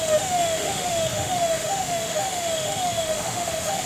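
A siren repeating a short falling tone about twice a second, over the steady hiss of heavy rain.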